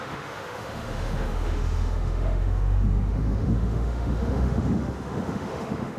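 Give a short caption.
Wind buffeting the microphone on the open top deck of a moving bus, with the bus's engine and road noise underneath.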